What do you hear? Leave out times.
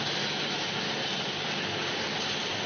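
Stand-mounted axial hot-air fan running steadily: an even rush of blown air over a low, constant motor hum.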